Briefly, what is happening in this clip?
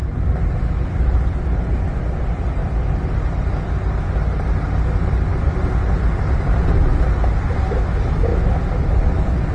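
Steady road and engine rumble heard from inside a car moving at highway speed.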